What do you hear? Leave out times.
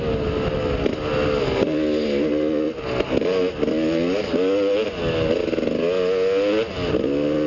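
Two-stroke dirt bike engine heard close up, revving up and down over and over as the throttle is opened and closed, with dull knocks now and then.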